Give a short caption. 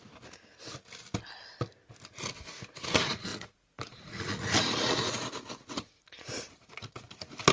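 Cardboard shipping box being opened: packing tape slit with a knife and torn off the cardboard.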